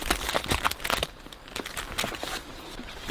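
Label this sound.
crinkling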